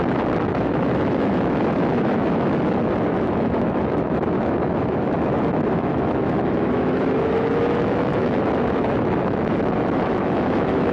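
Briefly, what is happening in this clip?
Yamaha R1 sportbike engine running hard at track speed under heavy wind rush on an onboard camera microphone.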